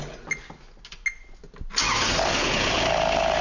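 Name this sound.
diesel engine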